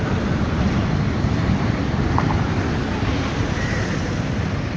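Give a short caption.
Outdoor ambience: steady rumbling hiss of wind on a handheld phone's microphone, with a couple of faint high chirps.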